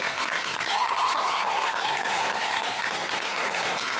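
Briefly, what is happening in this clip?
A large audience applauding, a dense steady clatter of clapping, with a few voices calling out over it.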